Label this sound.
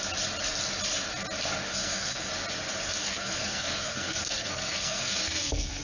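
water tap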